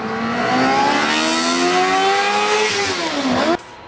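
A small single-seat race car's engine accelerating, its note climbing steadily as it comes closer, then dropping sharply in pitch as it passes. The sound cuts off suddenly just before the end.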